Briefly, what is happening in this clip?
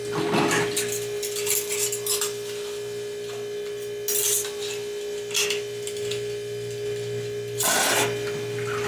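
Hand-washing dishes at a kitchen sink: plastic containers, spoons and cutlery knock and clink against each other and the sink at irregular intervals.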